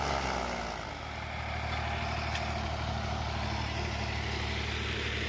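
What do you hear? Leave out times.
Farm tractor diesel engines running under heavy load while towing a trailer stuck in a canal.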